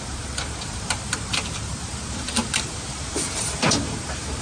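A few scattered light clicks and taps as a test light and its lead are handled over a car's engine bay. One sharper click comes near the end, over a low steady rumble.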